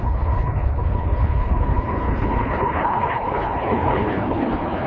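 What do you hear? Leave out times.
Boeing 777 freighter's two GE90-110B1L turbofans at takeoff thrust: a steady high fan whine over a deep rumble.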